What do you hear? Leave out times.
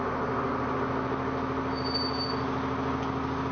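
New Flyer D40LF diesel transit bus engine idling steadily at a standstill, its pitch unchanging.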